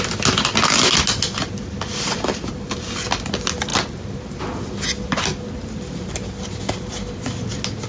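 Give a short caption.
Foil Pokémon booster pack wrapper being torn open and crinkled.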